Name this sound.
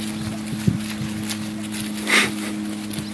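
goat hooves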